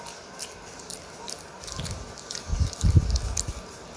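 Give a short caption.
Small dog gnawing on a thin chew stick: faint clicking and crunching of teeth on the chew.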